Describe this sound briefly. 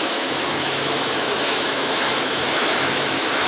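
Pressure washer jet spraying onto concrete: a loud, steady hiss of water with the machine's engine humming underneath.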